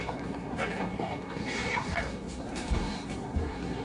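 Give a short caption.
A dog eating soft homemade food of rice and vegetables from a stainless steel bowl.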